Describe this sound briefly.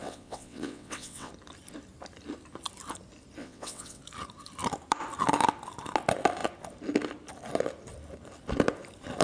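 Close-miked biting and chewing of a lump of edible clay.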